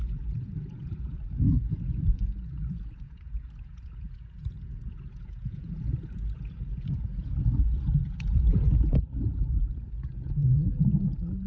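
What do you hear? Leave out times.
Muffled underwater sound heard through a submerged camera: a steady low rumble of water moving over the housing.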